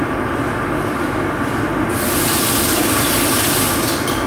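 Steady low hum of a kitchen range hood's extractor fan running over the stove. About two seconds in a brighter hiss joins it for roughly two seconds.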